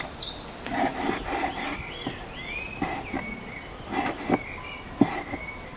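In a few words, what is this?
cooking utensils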